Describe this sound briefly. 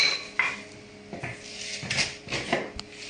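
Hammer knocking parquet boards tight against each other on a tapping tool: about six or seven irregular sharp knocks, some with a short metallic ring.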